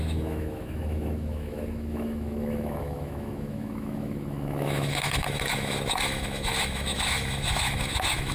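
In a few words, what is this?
dog movement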